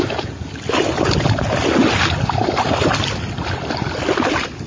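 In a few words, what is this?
wading footsteps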